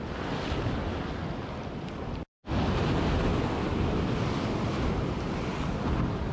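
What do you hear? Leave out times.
Sea surf breaking and washing over a rocky shore, with wind buffeting the microphone.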